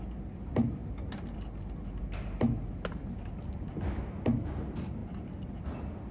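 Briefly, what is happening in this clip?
CNC camless spring forming machine running its cycle while forming 1.4 mm wire clip springs.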